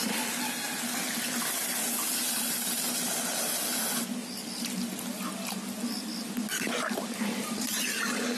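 Curry hissing loudly in a hot iron kadai as water goes in, a hiss that cuts off about three and a half seconds in. Then a metal spatula stirs the watery gravy, knocking and scraping against the pan about three times.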